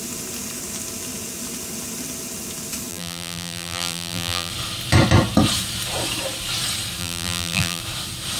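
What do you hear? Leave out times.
Shredded chicken and onions sizzling in a frying pan while a spatula stirs and scrapes them, with a few sharp clacks of the spatula against the pan.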